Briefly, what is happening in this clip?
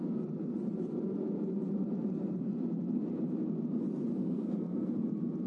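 Steady rumble of a moving train, heard inside the carriage, with a faint whine that slowly falls in pitch.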